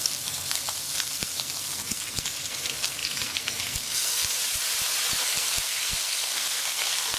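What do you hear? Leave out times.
Stir-frying in a wok: a steady sizzle of food in hot oil, with frequent light clicks and scrapes of the spatula against the pan.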